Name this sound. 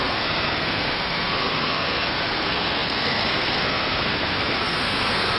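static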